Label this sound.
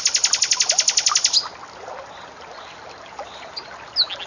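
nightingale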